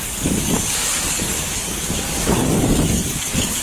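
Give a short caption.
Typhoon rain pouring steadily onto a flooded street, with strong wind gusts rumbling in deep swells.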